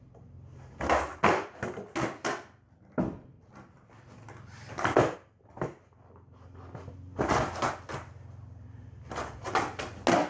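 Skateboard clacking and clattering on a concrete floor during freestyle tricks: sharp knocks of the deck, tail and wheels hitting the floor in quick clusters, with short pauses between tricks. The knocks echo in a small room.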